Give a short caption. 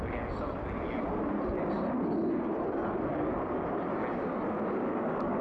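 Twin General Electric F404 turbofan engines of an F/A-18C Hornet, a loud, steady jet roar as the fighter flies past in its display.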